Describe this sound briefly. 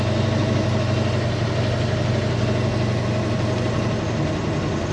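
A Plymouth Superbird's 543-cubic-inch V8 running steadily, heard from inside the cabin.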